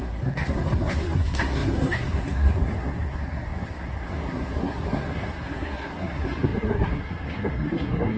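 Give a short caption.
Low rumble of passing traffic mixed with wind on the microphone.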